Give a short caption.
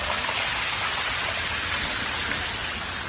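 Man-made waterfalls pouring onto rock and into a pool.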